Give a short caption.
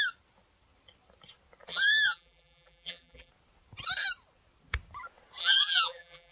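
Newborn kittens mewing: short, high-pitched cries, each rising and falling in pitch. A few faint cries come first.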